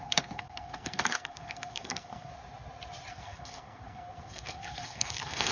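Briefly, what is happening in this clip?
Plastic packaging and a thin plastic bag crinkling and rustling as they are handled and unfolded, in irregular crackles.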